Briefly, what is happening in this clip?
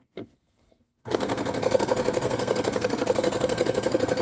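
Computerized sewing machine stitching a seam through two layers of cotton fabric, its needle running in rapid, even strokes.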